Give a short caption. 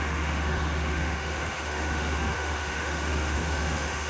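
Kubota DC-105X combine harvester running steadily, its engine and machinery giving a constant low drone.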